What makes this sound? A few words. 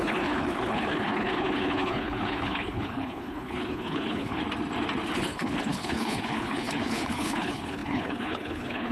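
tractor engine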